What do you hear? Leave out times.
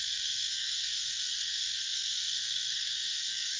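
Cicada chorus: many cicadas buzzing together in one dense, steady, high-pitched drone that holds at the same level throughout.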